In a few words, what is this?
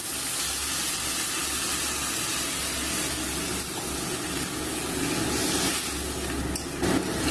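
frying food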